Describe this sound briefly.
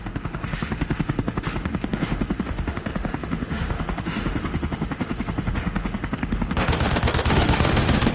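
Automatic gunfire fading in from near silence and growing steadily louder.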